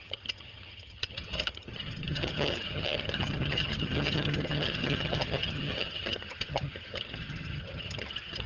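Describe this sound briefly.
Mountain bike coming down a rocky dirt trail: tyres rumbling over gravel and rock, with frequent clatter and rattling knocks from the bike, and wind rushing on the microphone.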